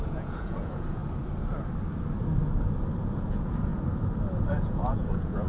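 Steady low road and engine rumble from a Ford Freestyle, heard from inside its cabin as it drives along a city street.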